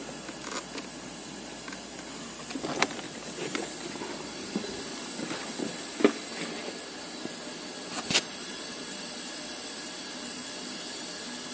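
A faint steady hiss, with a few light clicks about two and a half, five and a half and seven and a half seconds in.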